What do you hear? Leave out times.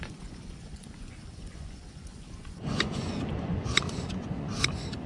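Kitchen knife cutting onion on a wooden cutting board.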